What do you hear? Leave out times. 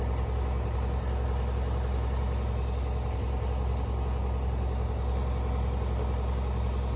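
Heavy diesel truck engines running steadily at high idle with a deep, constant hum, typical of a concrete pump truck and ready-mix truck during a pour.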